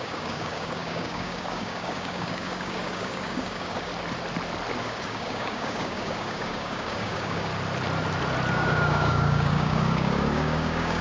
TaoMi River, 埔里鎮 Nantou County - Brook
Chicken sounds, Brook
Zoom H2n MS+ XY
12 August, 06:09